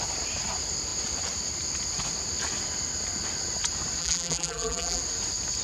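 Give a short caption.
Steady, high-pitched drone of insects in chorus, with a few faint short calls and a few sharp ticks on top.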